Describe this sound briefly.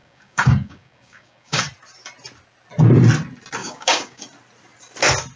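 Cardboard hobby box of trading-card packs being handled on a glass counter: a string of short knocks, taps and rustles as it is picked up, set down and its lid opened.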